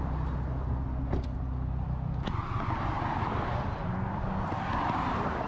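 Car engine running with a steady low rumble, then the noise of traffic passing on the road swelling and fading through the second half.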